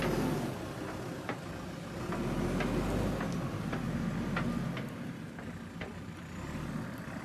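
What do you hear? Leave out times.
Diesel engine of a JCB 3DX backhoe loader running and working.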